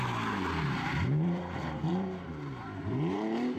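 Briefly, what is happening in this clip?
BMW E30 rally car's engine driven flat out. The engine note repeatedly climbs through the revs and drops back at gear changes and corners.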